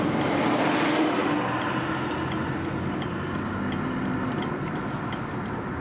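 Car driving along a city street: steady engine and road noise, swelling briefly about a second in.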